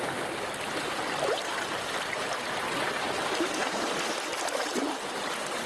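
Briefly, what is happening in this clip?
Rain-swollen mountain stream rushing and splashing close up, a steady wash of running water.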